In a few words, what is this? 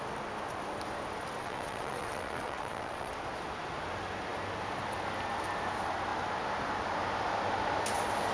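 rustling leaves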